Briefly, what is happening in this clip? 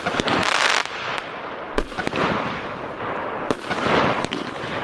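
A 19-shot, 30 mm consumer fireworks battery (cake) firing in sequence.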